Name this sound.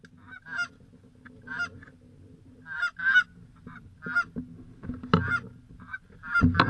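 goose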